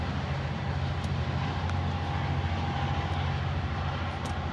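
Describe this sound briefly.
Diesel locomotive running with a steady low engine drone and a faint steady higher hum above it.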